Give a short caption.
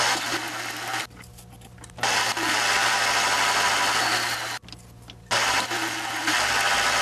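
Mini metal lathe cutting a taper on a mild steel part with a carbide tool.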